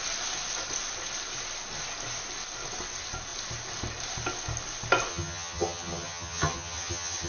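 Chopped onions and whole green chillies sizzling in hot oil in a kadai as they are stirred with a wooden spatula, with a few light taps and scrapes of the spatula on the pan in the second half.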